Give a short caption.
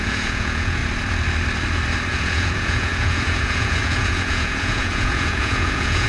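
Go-kart engine running steadily at speed, heard from an onboard camera, with a deep wind rumble on the microphone.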